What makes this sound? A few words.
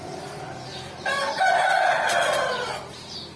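rooster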